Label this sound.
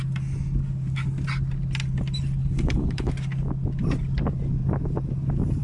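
dog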